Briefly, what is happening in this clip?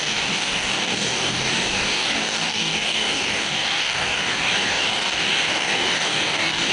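Water pouring down a water-wall fountain and splashing into its basin, a steady rushing hiss.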